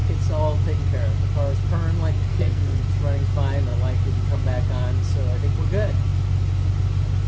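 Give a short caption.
A C4 Corvette V8 idling steadily, a low even hum with no revving.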